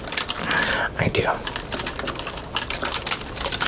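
Quick, light clicks and taps of hands handling small objects close to the microphone, like ASMR tapping on packaging, with a brief breathy whisper-like sound about a second in.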